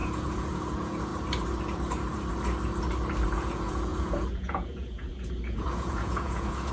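LG TurboWash front-loading washer running a wash cycle. The Direct Drive motor and circulation pump give a steady faint whine, with small drips and splashes of water in the drum. The whine cuts out for about a second just past the middle, then resumes.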